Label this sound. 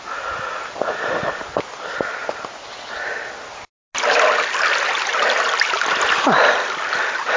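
breathing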